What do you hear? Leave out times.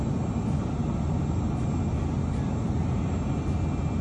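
A floatplane's engine and propeller drone steadily and loudly, heard from inside the cabin.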